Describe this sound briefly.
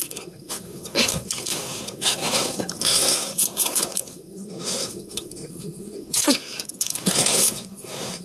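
Hand socket ratchet clicking in quick runs of strokes as bolts on a rear motor mount are tightened.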